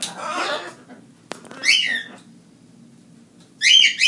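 An animal's calls: rasping cries in the first half, then two quick high chirps that rise and fall near the end.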